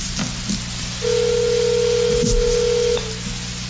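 Telephone ringback tone: one steady tone lasting about two seconds, the sign that the called line is ringing and not yet answered. A soft thump comes shortly before the tone stops, with a few faint clicks before it.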